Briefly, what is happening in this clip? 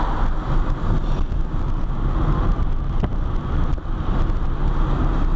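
Car driving along a road, heard from inside the cabin.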